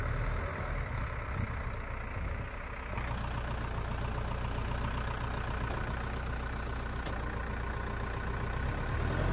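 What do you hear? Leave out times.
Bull SD76 backhoe loader's diesel engine running and revving up and easing off several times as the machine drives and raises its loaded front bucket.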